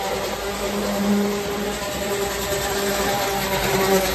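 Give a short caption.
Standard-gauge tinplate Burlington Zephyr toy train running on the layout, its electric motor giving a steady buzzing hum over the rumble of wheels on the metal track.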